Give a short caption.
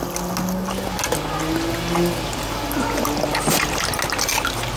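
Water splashing and sloshing in a shallow plastic paddling pool as dogs wade, paw at it and plunge their muzzles in to pick treats off the bottom, with many short sharp splashes and snaps throughout.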